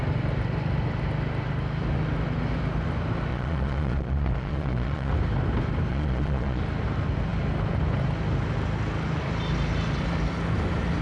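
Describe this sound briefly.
Motorcycle riding along a street: a steady engine drone under heavy low wind noise on the microphone.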